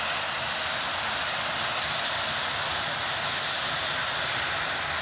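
A Boeing 737-800's CFM56-7B jet engines running steadily as the airliner taxis slowly, heard as an even, unchanging rush of jet noise.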